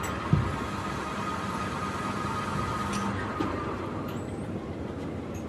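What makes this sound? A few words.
workshop machinery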